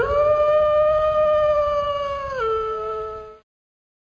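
A single long canine howl that glides up at the start, holds one steady pitch, steps down lower about two and a half seconds in, and stops about half a second before the end.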